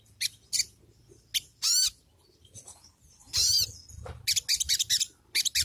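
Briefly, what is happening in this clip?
Male olive-backed sunbird (sogok ontong) singing.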